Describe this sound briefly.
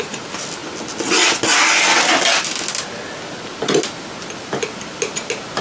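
Metal palette knife working thick acrylic paint.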